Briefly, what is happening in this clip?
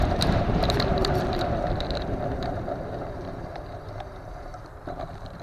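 Custom 48-volt electric scooter, a modified Xiaomi M365, riding along a paved path. Tyre rumble and wind on the microphone are the main sound, with scattered knocks over bumps.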